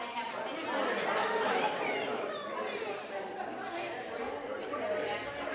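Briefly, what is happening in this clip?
Indistinct chatter of several people talking at once, overlapping conversation echoing in a large hall.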